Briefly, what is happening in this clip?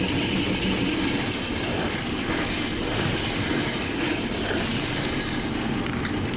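Electric drum drain-cleaning machine running, its spinning steel cable rattling and clattering as it is fed into a floor drain plugged with grease.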